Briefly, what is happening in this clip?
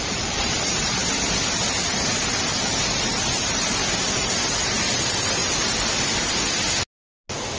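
Steady rushing hiss of a nearby waterfall, even across all pitches and strongest in the highs.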